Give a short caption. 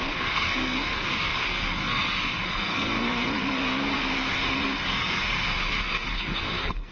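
Dirt bike engine running at race speed, its note rising and falling with the throttle, under heavy wind rush on a helmet camera.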